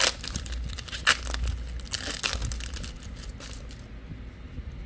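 Booster pack wrapper being torn open and crinkled by hand, with sharp crackles through the first three seconds, the loudest near the start and about a second in, then quieter rustling.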